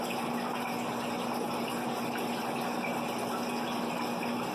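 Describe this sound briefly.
Aquarium water running steadily through a hang-on breeder box, an even rush with a steady low hum underneath.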